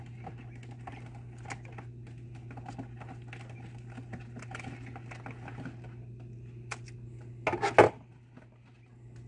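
Spring-loaded fishing scissors snipping through a quail carcass, with scattered small clicks and a loud cluster of clicks about seven and a half seconds in, over a steady low hum.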